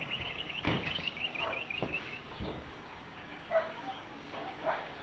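A small bird's rapid trill of short high chirps, about eight a second, lasting about two and a half seconds, over scattered light knocks and taps.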